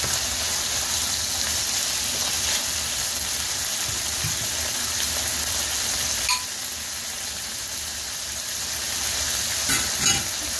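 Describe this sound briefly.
Smoked turkey, onion, tomato and bell peppers sizzling steadily in a nonstick frying pan.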